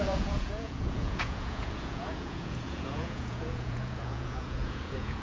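Low, steady rumble of a vehicle engine or traffic, with a held low hum through the middle, overlaid by faint, brief voices and a single click.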